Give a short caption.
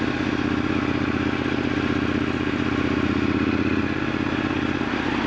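Triumph Scrambler 1200 XC's 1200 cc parallel-twin engine running while ridden, recorded from the rider's seat.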